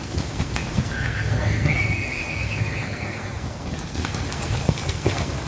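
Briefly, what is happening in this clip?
Horse loping on soft arena sand.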